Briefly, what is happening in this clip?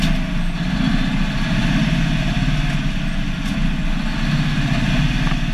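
Turbocharged Cummins NH-180 straight-six diesel of an International F-210D dump truck running steadily while driving, heard from inside the cab.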